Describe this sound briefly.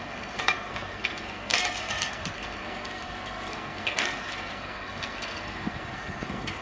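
A diesel engine running steadily at idle, with scattered sharp metallic clanks and squeaks as a railway carriage's wheels roll slowly along steel ramp rails off a low-loader trailer.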